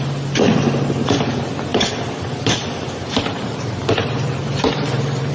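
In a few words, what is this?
footsteps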